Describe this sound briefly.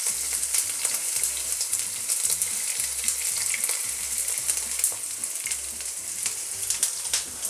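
Sliced green chilies, ginger and garlic sizzling as they fry in hot oil and ghee in a non-stick wok, stirred by hand.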